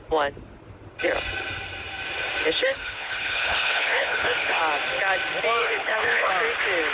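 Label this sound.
rocket launch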